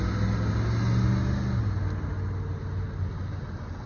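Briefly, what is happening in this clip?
A car driving past on the street.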